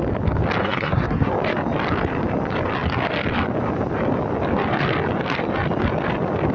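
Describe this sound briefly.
Wind rushing over the microphone of a camera held out by a rider on a moving motorbike, with vehicle noise underneath.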